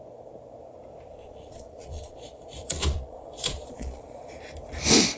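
Small knife blade cutting and scraping the wood of a carved duck lure body: scattered soft clicks and scrapes, with one louder rasp about four and a half seconds in.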